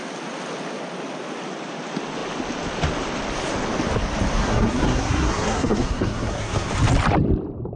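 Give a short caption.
Whitewater rapids rushing around a kayak, heard close to the water.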